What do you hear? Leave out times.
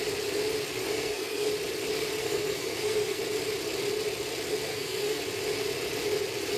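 Ford Cosworth V8 racing engine of a Lola LC88 Formula One car idling steadily, heard close up at the open engine bay, with an even, unchanging note and no revving.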